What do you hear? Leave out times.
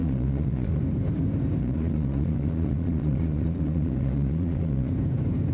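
Cabin noise of a Boeing 737 airliner taxiing: the jet engines' steady rumble heard through the fuselage from a seat over the wing.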